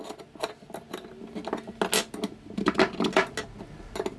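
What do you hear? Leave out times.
Metal drill parts and hand tools clinking, tapping and knocking on a wooden workbench as they are handled and fitted during reassembly.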